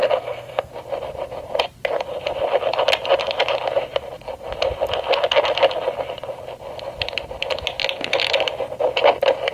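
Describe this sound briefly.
Lock pick scraping and ticking against rotor 1 inside an EVVA MCS magnetic lock, heard through an amplifier: a continuous scratchy rasp sprinkled with many small clicks as the rotor is worked toward its set position.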